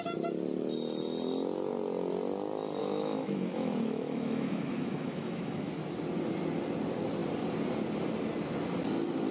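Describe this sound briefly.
Honda ADV 160 scooter's single-cylinder engine running under way in traffic, its pitch rising and falling as the throttle changes, with road noise.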